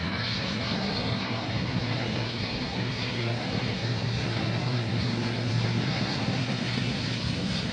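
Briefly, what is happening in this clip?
Class 56 diesel-electric locomotive passing at close range.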